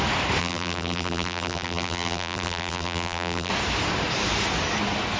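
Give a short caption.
Autorack freight cars rolling past, a steady noise of steel wheels running on the rails.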